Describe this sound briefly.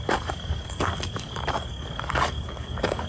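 Footsteps on a dry dirt trail, a steady run of uneven steps at a walking pace as people climb a hill. A faint steady high-pitched tone runs underneath.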